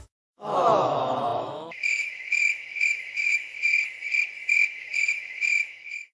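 Cricket chirping: a steady, high, even chirp pulsing about three times a second, which stops near the end. Before it, about half a second in, there is a short wavering sound.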